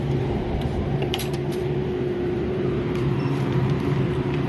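Steady mechanical hum of a store's glass-door drink cooler, with a few light clicks of plastic bottles being handled about one and a half seconds in.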